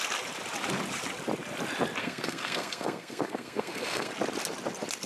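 Wind buffeting the microphone over the sea washing against a small boat, with a run of sharp clicks and knocks in the second half.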